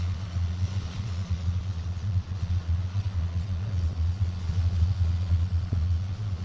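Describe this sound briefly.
Double-stack container freight train rolling past, a steady low rumble of its wheels on the rails.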